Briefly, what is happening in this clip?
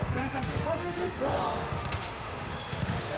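Volleyballs being hit and bouncing on a hard indoor court floor, with scattered sharp smacks (a few louder ones), short high sneaker squeaks, and the indistinct chatter of many players.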